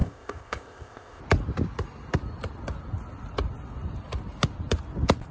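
Boxing gloves punching focus mitts: an uneven run of sharp smacks, a dozen or more, some coming in quick combinations.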